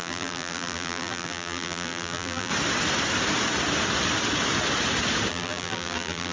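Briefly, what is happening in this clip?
Small waterfall cascading over rock ledges into a pool.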